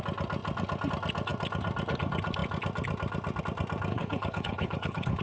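A small engine running steadily, its firing an even, rapid pulse, driving the water pump that drains the field.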